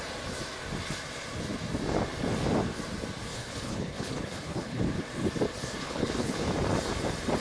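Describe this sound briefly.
Police Eurocopter EC135 helicopter running on the ground, a steady turbine whine with rotor noise, buffeted by wind gusts on the microphone.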